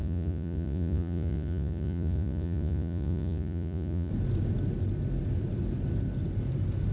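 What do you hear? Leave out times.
Boeing 737 jet engines at takeoff power, heard inside the passenger cabin as a loud, steady low rumble during the takeoff.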